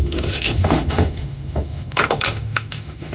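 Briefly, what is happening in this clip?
Shark NV380 upright vacuum cleaner running over carpet, loud and steady.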